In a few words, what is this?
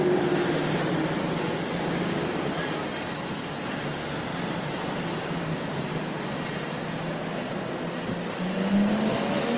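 vehicle traffic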